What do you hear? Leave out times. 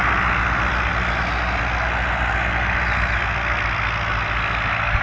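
Cessna 150's four-cylinder Continental O-200 engine running steadily at low power, propeller turning, with no change in pitch.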